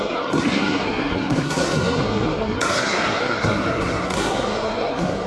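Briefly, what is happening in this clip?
Pickleball rally.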